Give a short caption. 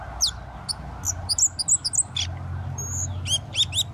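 Asian glossy starling singing: an uneven string of sharp chirps, squeaky whistles and clicks.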